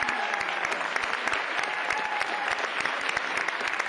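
Audience applauding: dense, steady clapping from many hands, with a few voices faintly mixed in.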